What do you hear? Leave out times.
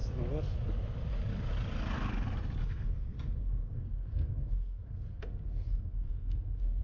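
Steady low rumble of wind buffeting a moving action camera's microphone.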